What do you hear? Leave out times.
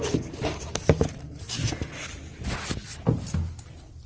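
Irregular handling sounds: light knocks, clicks and rustles of hands moving about the toilet tank and its supply line.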